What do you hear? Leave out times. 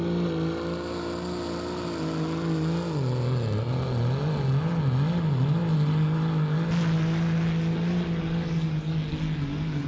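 Dodge Ram diesel pickup's engine at full throttle pulling a weight-transfer sled.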